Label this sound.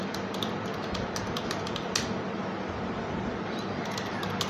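computer keyboard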